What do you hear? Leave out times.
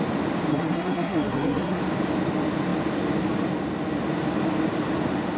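Freight train passing.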